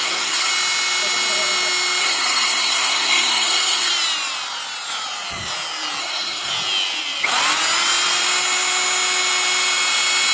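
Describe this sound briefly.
Electric plunge router running at high speed with a steady high whine as its straight bit cuts grooves into the board.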